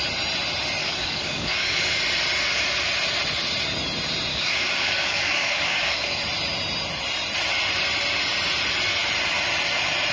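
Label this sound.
angle grinder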